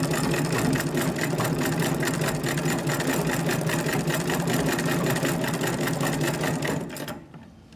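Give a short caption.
1900 New Home vibrating-shuttle treadle sewing machine stitching, freshly cleaned and oiled and running freely.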